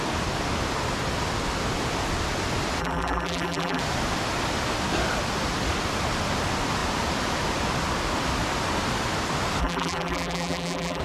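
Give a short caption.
Steady roar of a tall waterfall, running heavy with rainy-season water.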